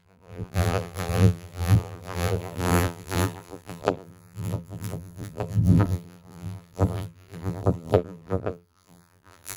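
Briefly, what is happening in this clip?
Plastic tarp rustling and crinkling in several irregular spells as a snow-covered sled load is uncovered and handled, with a few sharp knocks between the spells.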